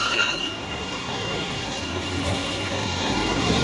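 Busy city road traffic, with a vehicle horn sounding one steady note in the first second before cutting off, followed by the steady noise of passing engines and tyres.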